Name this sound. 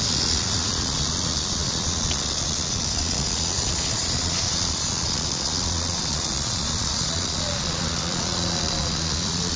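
insects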